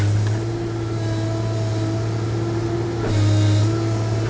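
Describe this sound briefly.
Excavator's diesel engine and hydraulics running under load, swelling and easing as the demolition and sorting grapple works, with a few sharp knocks and clatter of brickwork breaking and falling.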